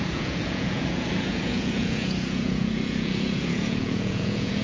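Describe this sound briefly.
Street traffic: motorcycles and cars passing on a busy road.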